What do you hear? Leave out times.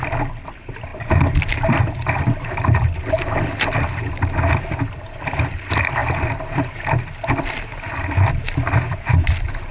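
Stand-up paddleboard moving through choppy water, picked up close to the board's nose: constant sloshing and splashing, with irregular low thumps as chop slaps the board and the paddle goes in.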